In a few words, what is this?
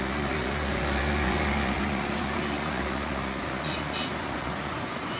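background noise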